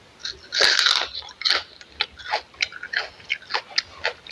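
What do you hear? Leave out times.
A person chewing mouthfuls of fried rice close to the microphone.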